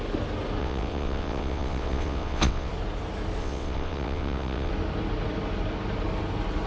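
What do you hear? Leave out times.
Scania R tractor unit's diesel engine idling steadily, heard from inside the cab.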